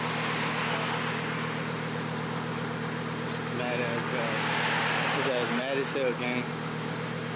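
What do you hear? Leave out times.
Lamborghini Huracán's V10 idling steadily while other traffic swells past and fades several times.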